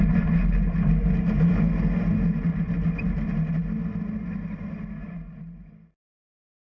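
MG Midget's engine running steadily at low speed, heard from its open cockpit as a low drone. The sound fades away and stops about two-thirds of the way through, leaving silence.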